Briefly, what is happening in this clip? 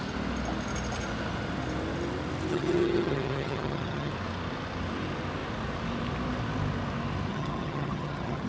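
Steady street traffic.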